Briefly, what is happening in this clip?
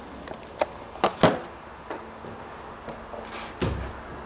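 Camera-handling clicks and knocks as the camcorder is moved and set down.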